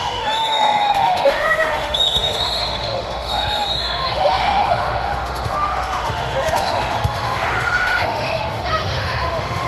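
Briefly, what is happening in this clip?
Sounds of an indoor volleyball rally: scattered voices of players and spectators calling out, with the knocks of the ball being struck and bouncing and short high squeaks.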